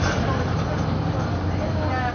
Soundscapes > Urban
Recorded on an iPhone SE. Stop announcements, local ladies chatting and laughing, engine noise, bus squeaking, beeping.